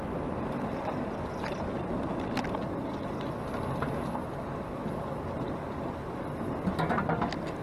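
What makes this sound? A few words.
traffic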